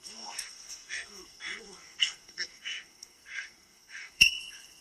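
A dog making short, hoarse vocal bursts and huffs about twice a second. One sharp crack comes about three-quarters of the way through and is the loudest sound.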